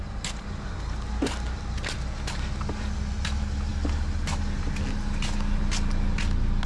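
Idling vehicle engine, a low steady hum that grows gradually louder, with footsteps and scattered clicks on wet pavement.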